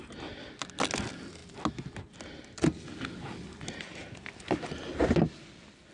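Scattered knocks, clicks and scrapes of a white beehive lid being handled and lifted off the hive box, loudest about four and a half to five and a half seconds in.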